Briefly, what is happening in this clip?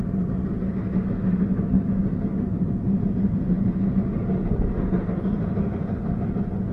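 A train running on the rails: a steady rumble with wheel clatter.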